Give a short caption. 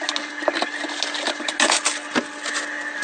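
Eggs being set one by one into a plastic egg bin lined with paper towel: light clicks and taps of shell on plastic and on other eggs, with cardboard egg cartons handled.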